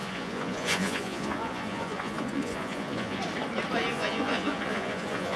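Murmur of a large outdoor crowd, many people talking at once with no one voice standing out, with a single sharp click about half a second in.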